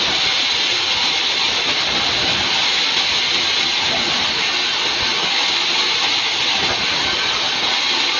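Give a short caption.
Large vertical sawmill band saw running and cutting wood slabs: a loud, steady hissing noise from the blade with the machine's running underneath.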